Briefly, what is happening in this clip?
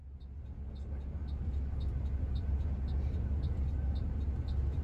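Inside the cabin of a Mercedes-Benz OH 1526 NG bus on the move, a loud, steady low engine and road rumble.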